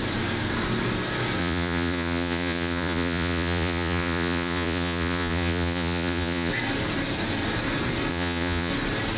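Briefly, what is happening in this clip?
Haas VM-3 CNC mill drilling holes in a billet aluminum motorcycle wheel under flood coolant.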